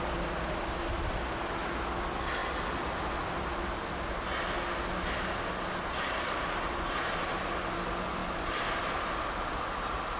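Steady high-pitched chirring of insects, with a few short chirps scattered through.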